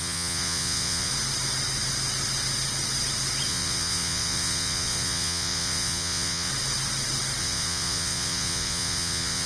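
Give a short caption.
Steady, unchanging outdoor ambience: an even high-pitched hiss and drone, with a low hum underneath.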